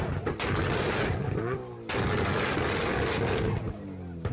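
Nissan Skyline's tuned engine revved hard, its exhaust firing a rapid string of pops and bangs. It drops off briefly about two seconds in, then revs up again.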